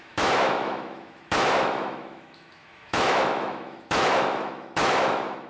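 Ruger Security 9 Compact 9mm pistol firing Federal HST hollow-point rounds in rapid fire: seven shots about a second apart, each ringing off in the echo of an indoor range. The pistol cycles the hollow points without a hitch.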